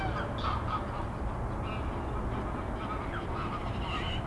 Moorlinse, Berlin-Buch, Deutschland - pond ambience at night
at night at the Moorlinse pond, heavy impact of the nearby Autobahn ring, I have hoped for wind from north/east, which would silence traffic noise... however, many bids, bats, frogs and two passing-by S-Bahn trains, among other sounds.
(SD702, DPA4060)